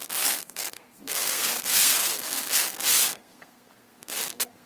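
Rubbing, rustling noise in three bursts: a short one, then a longer one lasting about two seconds, then a short one near the end. It is louder than the talk around it.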